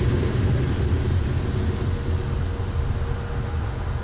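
Freight train of covered hopper cars rolling slowly past, a steady low rumble that eases off a little, with a faint steady tone coming in about halfway through.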